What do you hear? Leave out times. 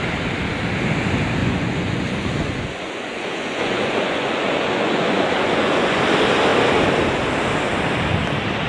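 Sea waves washing onto a sandy beach.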